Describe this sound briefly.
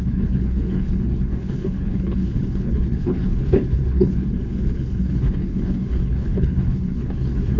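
A four-wheel drive's engine running steadily at low revs as it crawls a rough dirt track, heard from on board, with a few knocks from the ride.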